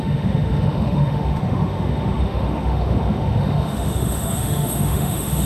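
Hydraulic pump of an RC excavator running steadily with a low hum and a faint whine; a thin high-pitched whine joins about three and a half seconds in.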